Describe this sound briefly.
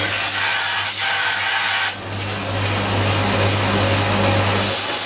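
Vertical belt grinder running with its steady motor hum while a steel plate is pressed against the belt, a loud gritty grinding that eases briefly now and then as the piece is lifted.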